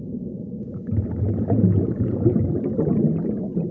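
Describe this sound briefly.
Low underwater rumble and gurgling.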